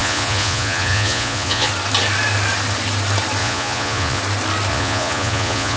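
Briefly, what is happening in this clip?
Chilli potatoes in sauce sizzling in a kadhai while a metal spatula stirs and tosses them.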